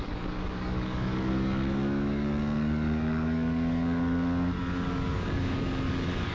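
Aprilia RS 457 parallel-twin engine pulling hard under full throttle in third gear, its pitch climbing steadily as the bike accelerates, then levelling off and easing a little past halfway.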